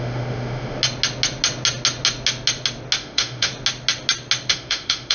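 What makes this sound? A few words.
ultrasonic probe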